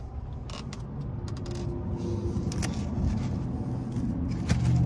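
Handling noise: a run of light clicks and scrapes, with a low rumble growing louder near the end.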